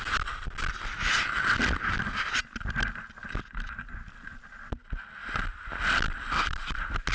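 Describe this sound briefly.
Skate skis scraping and gliding over snow, with wind buffeting the action camera's microphone.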